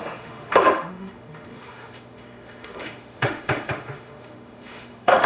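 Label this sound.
mixing bowl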